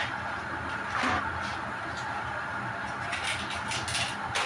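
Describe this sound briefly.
Gloved hands handling bok choy and kitchenware at a kitchen sink.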